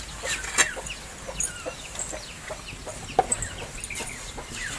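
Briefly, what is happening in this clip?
Chickens calling faintly.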